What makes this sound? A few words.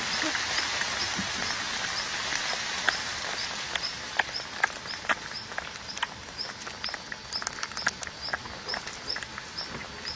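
outdoor ambience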